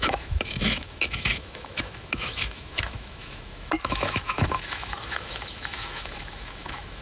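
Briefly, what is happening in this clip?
Knife blade shaving thin curls off a stick of dry kindling to make a feather stick: a run of short scraping strokes, each with a sharp click of the blade on the wood.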